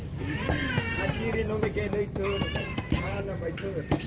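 Plastic volleyball being struck hard by hand: two sharp smacks, a lighter one under a second in and a much louder one about three seconds in. Drawn-out high-pitched calls run between them.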